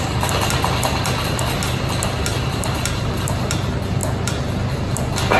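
Light, irregular clicking of a SRAM Red road-bike brake-shift lever being handled and worked by hand, over a steady low hum, with one louder knock near the end.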